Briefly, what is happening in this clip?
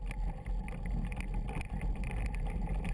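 Mountain bike rolling down a rocky dirt track: tyres crunching over loose stones and the bike rattling, with heavy wind rumble on the microphone.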